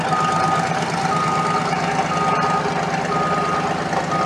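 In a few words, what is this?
backup alarm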